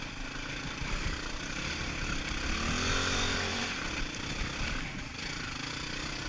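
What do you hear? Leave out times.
Yamaha WR250R dual-sport motorcycle's single-cylinder four-stroke engine running on a trail ride.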